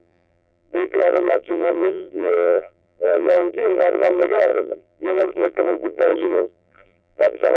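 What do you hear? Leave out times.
A person talking in Amharic, with short pauses, in thin, narrow-band sound as if over a telephone line.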